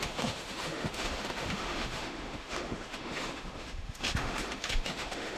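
Footsteps scuffing and crunching on a rocky, leaf-littered trail, with brush rustling and irregular knocks as people walk downhill.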